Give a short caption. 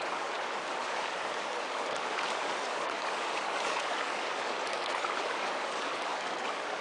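A fast river rushing over a stony bed.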